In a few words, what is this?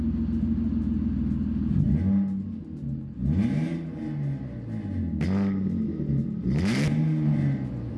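car exhaust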